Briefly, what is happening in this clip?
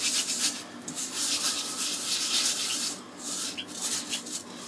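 Rice being washed by hand at the sink.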